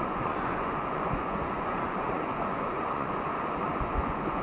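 Steady rush of flowing river water, with a few brief low bumps of wind on the microphone near the end.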